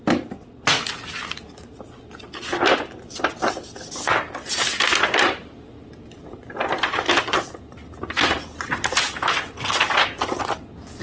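Paper instruction sheets of a plastic model kit rustling and crinkling as they are unfolded and handled, in irregular bursts with short quiet gaps.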